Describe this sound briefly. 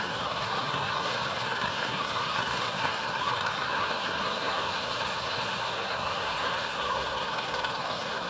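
Eurocopter AS350 B2 Esquilo helicopter running with its main rotor turning: steady turbine and rotor noise from its single Turbomeca Arriel turboshaft.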